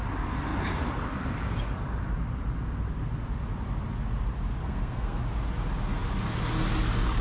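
Street traffic: motor vehicles pass close by, one about half a second in and another swelling near the end, over a steady low rumble.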